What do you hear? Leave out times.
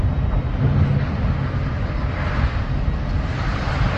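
Distant engine noise: a steady low hum.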